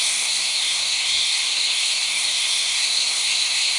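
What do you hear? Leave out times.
TIG welding arc hissing steadily, a high, even hiss with a few brief brighter moments.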